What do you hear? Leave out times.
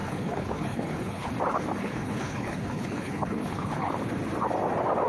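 Airbus A330's jet engines running at low power, a steady rushing roar with wind buffeting the microphone.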